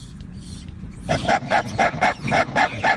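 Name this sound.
monkey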